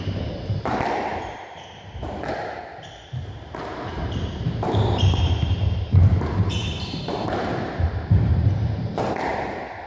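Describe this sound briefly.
Squash rally: the ball smacking off rackets and walls again and again, with short high squeaks of court shoes on the wooden floor and the players' footfalls.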